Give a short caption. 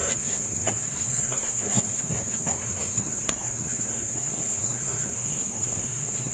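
Steady high-pitched chorus of insects, with scattered soft knocks and scrapes as an iron rod loosens soil and hands work the earth around a planted cutting.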